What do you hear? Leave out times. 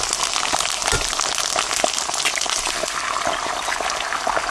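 Eggs frying in a pan: a steady sizzle with scattered pops and crackles.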